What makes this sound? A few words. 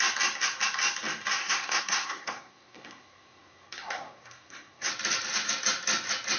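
screws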